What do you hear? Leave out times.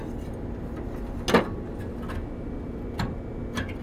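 Rusty sheet-metal gas burner tubes from a Lennox burner assembly being pulled out and handled, giving irregular metal clinks and clanks over a steady low hum.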